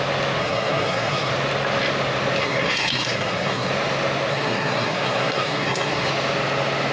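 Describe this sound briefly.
Light clicks and knocks of automatic-transmission parts being handled and fitted, over a steady background hum.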